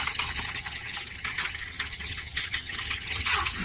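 Baby's plastic ball rattle shaken steadily, a continuous fast rattling of small beads inside.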